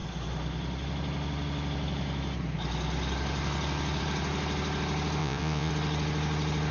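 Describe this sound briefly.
Diesel train running, heard from inside a passenger coach: a steady low engine drone with running noise.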